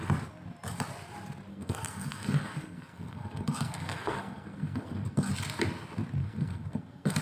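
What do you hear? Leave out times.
A spoon stirring oily jujubes and spices in a stainless steel bowl, with irregular knocks and scrapes against the bowl as the pickle is mixed.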